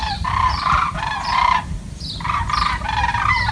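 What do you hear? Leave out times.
A flock of sandhill cranes calling in flight overhead: many overlapping calls, nearly continuous, over a low rumble.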